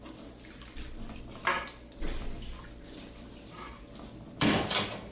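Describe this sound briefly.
Kitchen tap running into a stainless steel sink while a clear plastic fridge door shelf is rinsed under the stream. A few sharp knocks come as the shelf is handled.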